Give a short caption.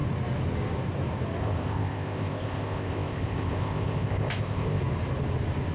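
Inside a city transit bus under way: the Cummins ISL9 inline-six diesel running, with a faint steady whine from the ZF Ecolife 6-speed automatic transmission over the low engine rumble.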